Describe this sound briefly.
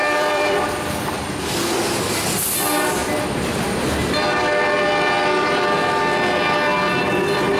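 Freight train rolling past close by: a steady rumble and clickety-clack of wheels on the rails.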